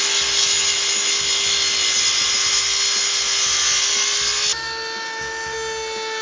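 Festool sliding miter saw running and cutting through solid oak table legs, trimming off the roundovers. About four and a half seconds in, the sound switches abruptly to a router table running steadily with a high whine while chamfering the leg edges.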